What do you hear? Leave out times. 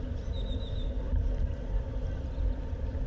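City street ambience: a steady low rumble of traffic.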